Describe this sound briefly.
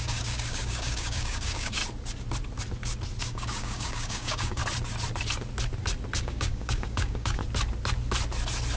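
A cloth rubbed briskly back and forth over the leather upper of an Allen Edmonds Acheson tassel loafer, buffing it in a steady run of quick, short strokes.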